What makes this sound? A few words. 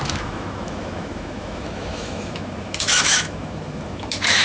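electric motor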